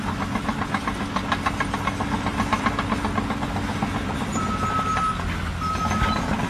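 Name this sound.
reversing alarm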